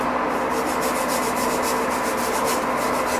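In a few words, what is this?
toothbrush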